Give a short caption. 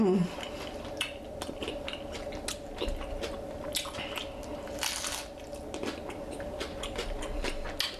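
Close-miked chewing and crunching of hard-shell tacos: a dense run of irregular crisp crunches and clicks.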